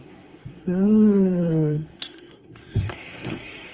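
A person's drawn-out hummed 'mmm' while eating fries, about a second long, rising slightly then falling in pitch, with faint chewing. Two soft knocks, one at the start and one about three seconds in.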